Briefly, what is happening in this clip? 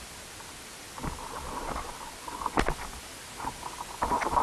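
Underwater handling knocks and clicks picked up through a camera housing mounted on a speargun, as the gun, its shooting line and the speared fish are handled.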